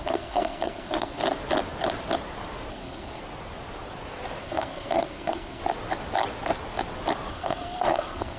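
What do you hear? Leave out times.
Beaver gnawing a tree trunk.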